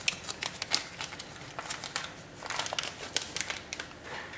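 Irregular small clicks and crinkly rustling from objects being handled at a soldering bench, coming in a few short spells.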